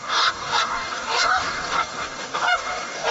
envole doie sauvage, chateau de dampiere
enregistré lors du tournage Louis XVI la fuite à varennes darnaud selignac france 2
Dampierre-en-Yvelines, France